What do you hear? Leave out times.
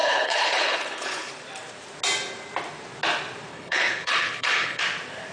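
Wooden spoon knocking and scraping in a small nonstick frying pan, a child's play-cooking.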